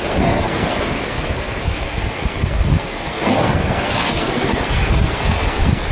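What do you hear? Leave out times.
Wind buffeting the microphone in uneven gusts, with sea waves washing and lapping.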